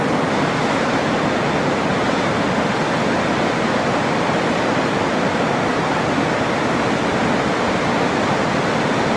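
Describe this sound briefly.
Great Falls of the Passaic River: heavy water falling in a steady, unbroken rush.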